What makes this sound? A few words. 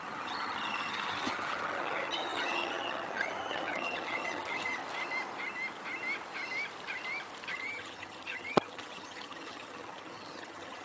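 goose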